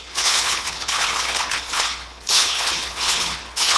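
Aluminium foil crinkling in repeated bursts as it is pressed down and crimped around the edges of a baking pan.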